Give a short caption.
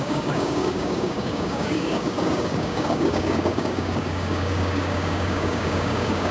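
JNR Class DE10 diesel-hydraulic locomotive hauling a train of passenger coaches slowly past at close range: a steady low engine drone over the rumble of the wheels on the rails.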